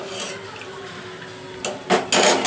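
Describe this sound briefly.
Metal kitchenware handled: a steel spoon clinking and scraping against a steel saucepan of milk.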